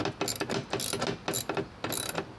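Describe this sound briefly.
Ratchet wrench clicking as a nut is tightened onto a bolt.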